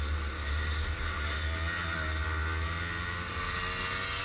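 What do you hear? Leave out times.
Racing kart's engine on board at speed, its revs rising and falling again and again, with wind rumbling on the microphone.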